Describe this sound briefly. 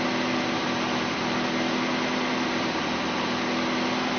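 A steady mechanical hum from a running motor.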